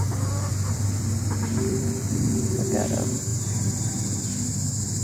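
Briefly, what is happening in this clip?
Domestic hens giving a few short clucks now and then.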